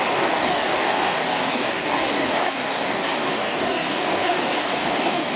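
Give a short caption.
Electric multiple unit local train passing close by at speed.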